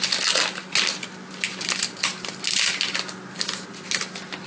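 Foil wrapper of a baseball card pack crinkling in the hands, in short irregular bursts, as the cards are pulled out and handled.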